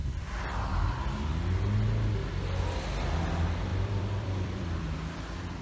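Car engine and road noise heard from inside a moving car. The engine hum rises and falls a little, and a rush of wind and tyre noise swells from about half a second in.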